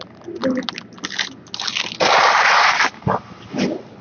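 A handful of empty foil trading-card pack wrappers being crumpled in a hand: short, irregular crackles, with a louder stretch of crinkling lasting about a second just past the middle.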